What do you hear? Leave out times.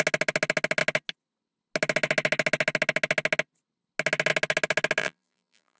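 Wooden mallet tapping a metal leather-tooling stamp into vegetable-tanned leather in very rapid runs of taps: four runs.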